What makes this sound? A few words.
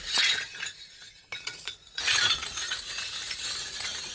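charcoal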